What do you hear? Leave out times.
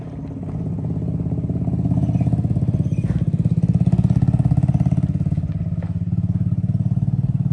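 An engine running with a fast, even low pulse.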